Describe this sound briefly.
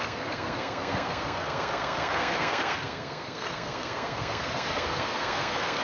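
Small Mediterranean waves breaking and washing up a sandy beach, swelling several times, over a steady pulsing buzz of cicadas.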